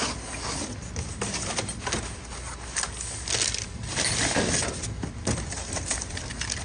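Cardboard shipping box being handled and shifted by hand: irregular scrapes, taps and rustles of the cardboard.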